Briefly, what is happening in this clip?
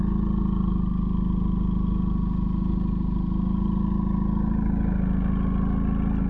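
Mk3 Ford Focus ST's turbocharged 2.0-litre four-cylinder idling through an AWE aftermarket exhaust, heard close at the twin tailpipes.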